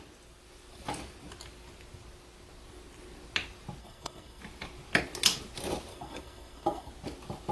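Handling noise while insulated crimp-on spade connectors are pushed onto the pins of a rocker switch in a metal control panel: a few small sharp clicks, scattered irregularly, over faint rustling of wires.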